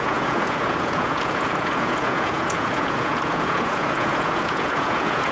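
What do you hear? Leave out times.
Steady rainfall: an even, unbroken hiss of rain with scattered faint drop ticks.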